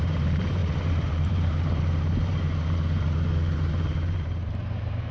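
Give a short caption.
NH90 helicopter's twin turboshaft engines and main rotor running on the ground: a steady low rotor drone with a steady high turbine whine.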